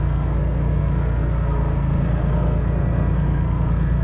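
Massey Ferguson 135's three-cylinder diesel engine running steadily with an even, fast firing beat.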